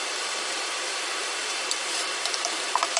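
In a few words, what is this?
screwdriver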